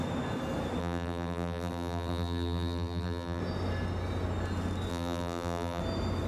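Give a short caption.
Tri-Rail diesel push-pull commuter train braking into a station, its steel wheels and brakes squealing in several high steady tones. A low steady drone from the diesel locomotive grows as it passes and comes to a stop.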